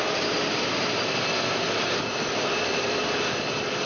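Steady, loud rumble of a Medellín Metro train running through the station, with a few held whining tones over it.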